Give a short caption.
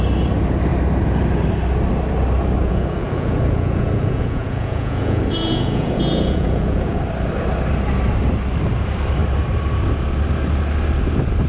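A scooter riding through city traffic: a steady low rumble of the ride, with car horns honking now and then.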